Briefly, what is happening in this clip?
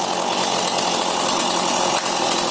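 Two-stroke chainsaw cutting into a tree trunk, its engine revving up and down under load.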